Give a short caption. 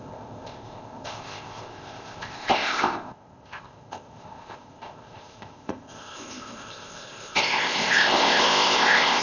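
Water running from a tap.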